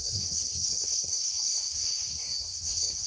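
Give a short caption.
Insects chirring in a steady, high-pitched continuous chorus, with wind buffeting the microphone in low, uneven gusts.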